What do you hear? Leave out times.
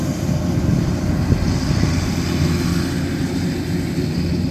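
Rice combine harvester's engine running steadily under load while it cuts: an even, unbroken low drone.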